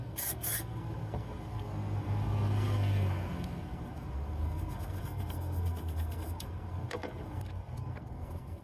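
Low rumble of a passing road vehicle that swells and fades about two and a half to three and a half seconds in, with a few sharp clicks: two close together about half a second in and one more past the middle.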